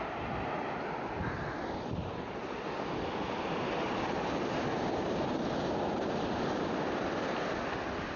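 Surf breaking on a sandy beach, swelling to its loudest around the middle and easing off toward the end, with wind buffeting the microphone.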